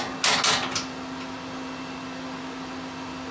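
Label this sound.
stove igniter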